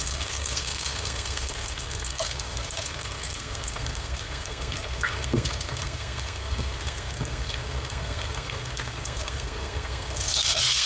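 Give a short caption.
Oil-dipped tortilla frying on a hot electric griddle with a crackling sizzle.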